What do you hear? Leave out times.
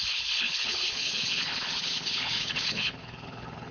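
Compressed-air blow gun blasting debris out of a lawnmower engine's auto-choke and primer area: a few short hissing bursts of air.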